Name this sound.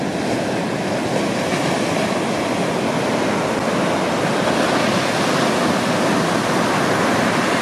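ocean waves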